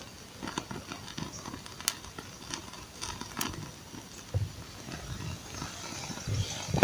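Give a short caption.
Small campfire of thin twigs crackling.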